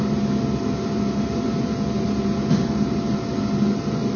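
Steady mechanical drone of a garage heater running, with one faint click a little past halfway.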